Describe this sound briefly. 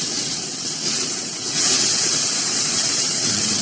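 Sliced mushrooms sizzling and hissing in a frying pan as the water they have released boils off.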